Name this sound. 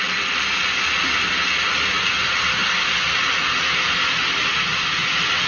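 model locomotive sound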